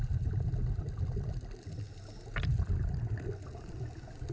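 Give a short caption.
Underwater water noise from a scuba diver going down, heard through the camera's housing.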